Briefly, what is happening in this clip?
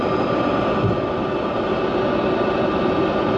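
Semi-truck diesel engine running steadily as the truck moves slowly, heard inside the cab as an even drone with a steady whine.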